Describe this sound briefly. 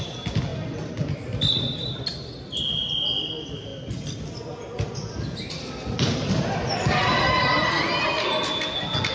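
Volleyball bouncing and being struck in a large, echoing sports hall.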